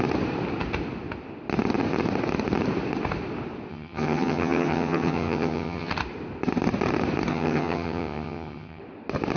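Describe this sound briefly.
Fireworks display.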